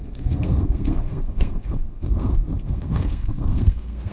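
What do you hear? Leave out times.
Plastic shrink-wrap on an LP record sleeve crinkling and tearing as it is slit and peeled off, a run of irregular crackles.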